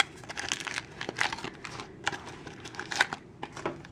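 Plastic and foil toy packaging crinkling and crackling in irregular bursts as it is unwrapped by hand, with a little tearing.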